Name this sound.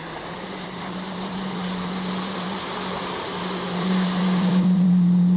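jet boat engine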